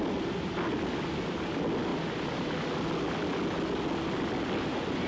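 Bellagio fountain water jets spraying high and crashing back onto the lake: a loud, steady rush of water.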